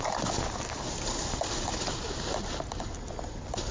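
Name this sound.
boat gear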